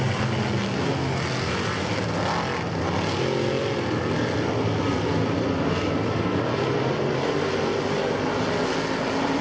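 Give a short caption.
A pack of winged sprint cars racing on a dirt oval: several engines at high revs together, their overlapping pitches rising and falling as the cars lift and accelerate through the turns.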